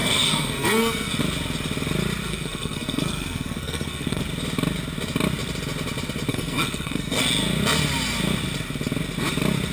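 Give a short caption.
Several dirt bike engines running at low speed, heard close up from a camera mounted on one of the bikes.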